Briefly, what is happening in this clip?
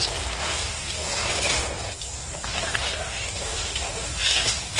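African elephants drinking and wading in a waterhole: irregular splashing and trickling of water as they lift it in their trunks and pour it into their mouths, over a steady low rumble.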